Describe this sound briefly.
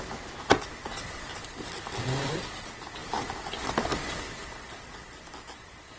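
Two-week-old French Bulldog puppies stirring on a blanket: soft rustling, two short low grunts, and scattered little clicks.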